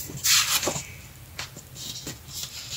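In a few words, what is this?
paper handling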